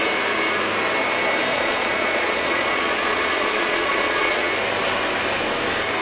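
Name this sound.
hair dryer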